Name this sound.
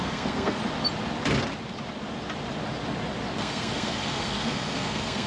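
truck door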